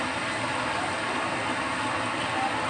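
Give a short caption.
Egg and vegetables sizzling in a hot steel wok, stirred and scraped with a metal spatula.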